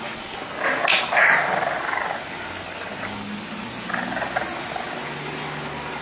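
English bulldog puppies growling and grunting as they wrestle, with two short, sharp yips about half a second in.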